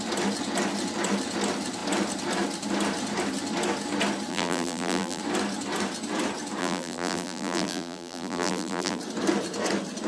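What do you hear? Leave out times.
Automatic agarbatti (incense stick) making machine running, its mechanism clattering in a fast, even rhythm as it feeds bamboo sticks through and coats them with incense paste.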